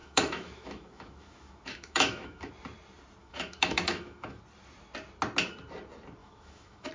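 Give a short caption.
Adjustable spanner working the nut of a radiator valve, tightening it on: scattered metallic clicks and clinks.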